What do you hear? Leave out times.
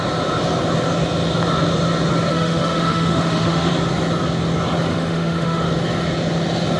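TransNusa twin-engine jet airliner's engines running at low power while it taxis, a steady rushing hum with a low drone.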